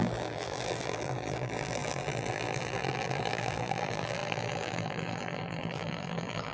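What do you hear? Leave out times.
Fresh cow's milk poured in a thick stream from a brass bucket into a plastic milk can.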